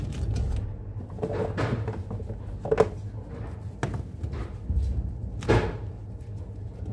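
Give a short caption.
Handling noise from placing foil-wrapped chocolates on a metal serving tray covered in cellophane: irregular taps, knocks and crinkling of the plastic wrap, with a steady low room hum underneath.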